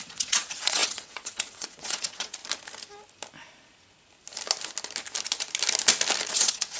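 Packaging of a craft die set crinkling and rustling as the die is taken out, in two spells with a short pause about halfway through, and a soft bump near the end.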